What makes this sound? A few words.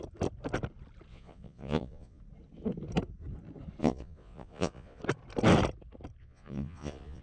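camera handling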